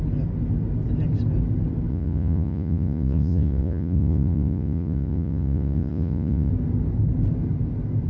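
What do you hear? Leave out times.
Steady low rumble of a car's engine and tyres on the road, heard from inside the moving car, with a steady hum and a few faint clicks.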